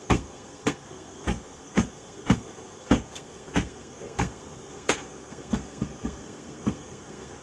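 Metal loaf tin full of cake batter knocked down on a folded cloth over a stainless steel drainboard, about fourteen knocks at roughly two a second, stopping near the end. It is being tapped to level the batter and knock out air bubbles before steaming.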